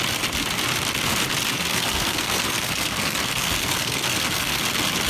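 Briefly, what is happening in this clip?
Heavy rain pelting a moving car's windshield and roof, heard from inside the cabin as a steady, dense patter of drops.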